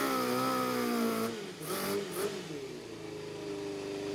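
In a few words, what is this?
motorcycle engine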